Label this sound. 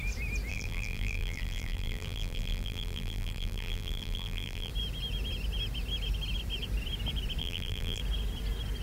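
songbird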